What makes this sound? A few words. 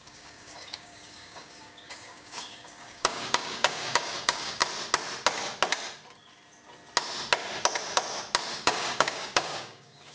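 hammer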